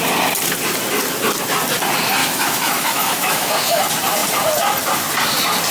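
Weimaraner panting faintly, an even run of quick breaths.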